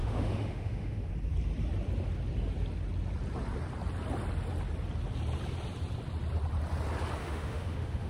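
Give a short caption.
Wind rumbling steadily on the microphone, with a broad hissing wash that swells and fades several times.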